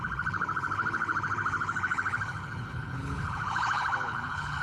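Police car siren sounding a fast-pulsing warble, changing its pattern near the end, over the low steady running of car engines.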